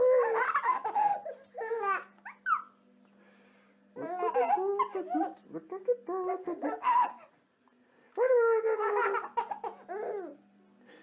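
Baby laughing and babbling in three bouts of a couple of seconds each, with short pauses between.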